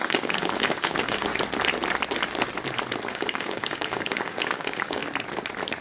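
Audience applauding, many hands clapping in a dense, steady patter that eases off slightly toward the end.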